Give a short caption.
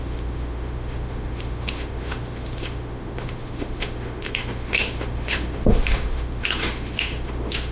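Close-miked chewing and biting: a person eating, with irregular moist and crisp clicks of the mouth and food.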